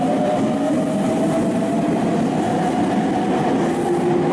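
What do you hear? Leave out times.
Red Meitetsu electric train pulling out of the platform and gathering speed.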